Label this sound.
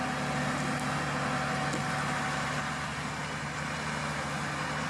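tractor engine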